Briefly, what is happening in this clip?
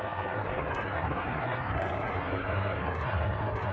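Jet engines of an Emirates Airbus A380 running at high power during its roll along the runway: a steady, unbroken jet noise that holds its level throughout.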